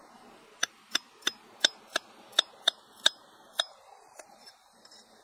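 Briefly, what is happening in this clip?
A cleaver chopping on a flat stone slab.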